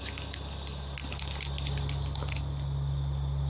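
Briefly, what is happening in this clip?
Paper crinkling and crackling as hands grip and open a paper package.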